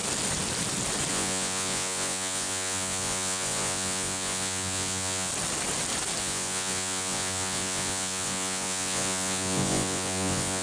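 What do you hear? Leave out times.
Heavy thunderstorm downpour: dense rain pouring onto the street and pavement.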